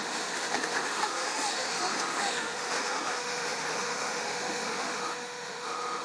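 Heavy diesel earthmoving machines, a crawler dozer and an excavator, running steadily. A back-up alarm beeps faintly at intervals of about a second.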